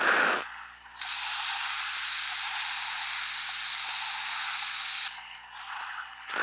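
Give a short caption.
A diver's breathing heard over the diving radio.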